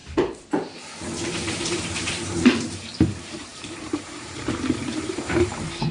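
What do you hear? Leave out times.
Kitchen tap running into a stainless-steel sink as slippery soap and salt are rinsed off under it, with a few knocks and splashes.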